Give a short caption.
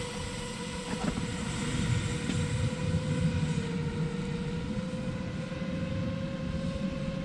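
A 7-inch FPV quadcopter's Brother Hobby 2507 motors and Gemfan 7040 props running at a steady cruise while it climbs: a sustained whine over a rough low rushing noise.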